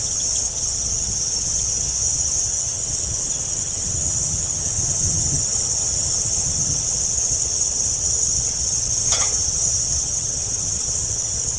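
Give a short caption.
Steady high-pitched insect chorus, one unbroken shrill drone.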